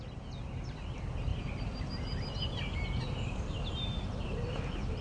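Woodland birdsong: several birds chirping and warbling in quick, varied phrases over a steady low rumble, swelling up over the first second.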